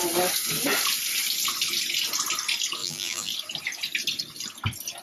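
Water running from a kitchen tap into a sink, with a single knock about four and a half seconds in.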